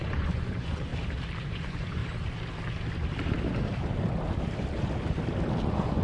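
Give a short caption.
Wind buffeting the microphone aboard a sailboat under way, with water rushing along the hull.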